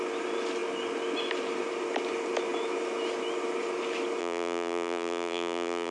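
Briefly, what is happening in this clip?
Nyala chewing a dry tortoise shell.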